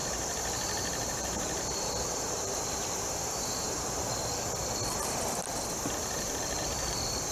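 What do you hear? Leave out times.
Steady chorus of insects in the woods.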